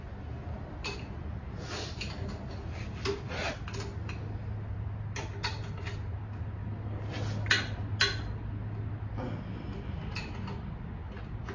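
Metal hand tools clinking and ticking against a diesel engine's fittings as the injector lines are cracked open, with two louder metallic clicks about seven and a half seconds in. A steady low hum runs underneath from about three and a half seconds in.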